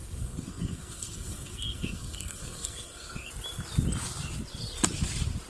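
Wind and movement rumbling on the microphone of a camera carried on a moving Onewheel through tall grass, with a few short bird chirps about one and a half to two and a half seconds in and a sharp click about four and a half seconds in.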